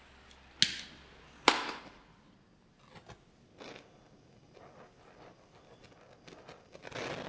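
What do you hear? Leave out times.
Handheld butane torch.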